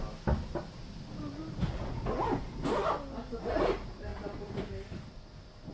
Train drumming and clacking, people chatting, passengers getting on.
Zoom H2n, 2CH, handheld.
Jihovýchod, Česko, 25 July 2019, 10:43